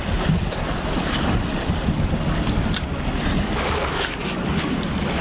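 Wind buffeting the microphone over sea waves washing against a rock jetty, with a few light clicks.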